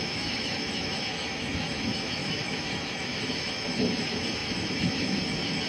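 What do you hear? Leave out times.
Night insect chorus: a steady high-pitched trilling that breaks off briefly now and then, with a faint regular pulsing chirp above it, over a low irregular background noise.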